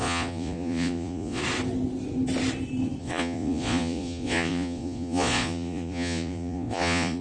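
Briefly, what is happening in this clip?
A spoon stirring a dry mix of salt, chili powder and roasted asafoetida in a bowl: repeated scraping strokes with a few sharp clicks of the spoon against the bowl, over a steady low hum.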